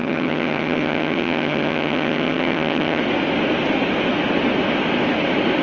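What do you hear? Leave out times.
Cabin running noise of a 500 series Shinkansen at speed.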